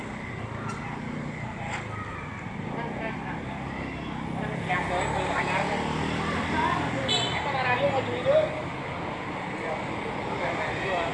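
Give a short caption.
Slow, congested street traffic: cars and minibuses running close by with a steady low engine rumble, with people talking over it.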